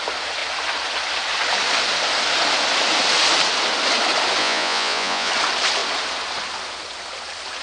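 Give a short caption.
Ocean surf washing in and draining back over rocks and pebbles.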